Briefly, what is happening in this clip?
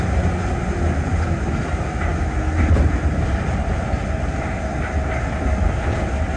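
Running noise heard inside an Osaka Metro New Tram 200 series car, a rubber-tyred automated guideway train, travelling at speed. There is a steady low rumble with a faint whine that drifts up and down in pitch.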